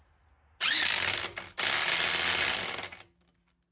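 Parkside 500 Nm electric impact wrench hammering on a car's wheel lug nut in two loud bursts of about a second each, with a short break between. The motor whines up at the start of the first burst and winds down after the second.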